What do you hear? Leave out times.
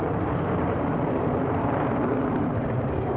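Four Blue Angels F/A-18 Hornet jets flying overhead in formation: steady jet engine noise with slowly sweeping rises and falls in tone as they climb and loop.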